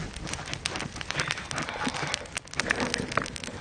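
Wood campfire crackling, with many small irregular pops and snaps.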